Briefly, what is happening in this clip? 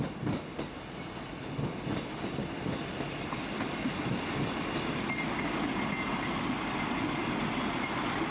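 East Midlands Railway Class 158 diesel multiple unit running past.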